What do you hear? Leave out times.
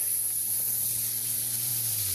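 Compressed air from an air compressor hissing steadily as it blows a spinner up to speed.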